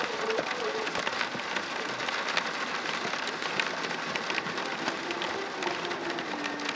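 Steady rain falling: an even hiss dotted with many small clicks of drops.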